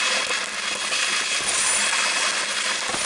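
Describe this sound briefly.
Crinkly rustling and crackling of a thin black plastic insulating sheet being peeled back and handled inside an opened laptop, with scattered small clicks and ticks of fingers and tools on the parts.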